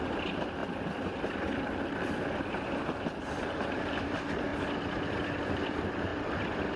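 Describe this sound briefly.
Electroputere 060-DA (LDE2100) diesel-electric locomotive with its Sulzer engine working hard at the head of the train, heard from an open coach window behind it together with the train rolling along the track.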